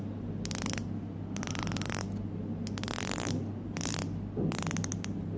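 The unidirectional dive bezel of a Steinhart Ocean One Green watch being turned by hand, ratcheting in five short runs of rapid clicks.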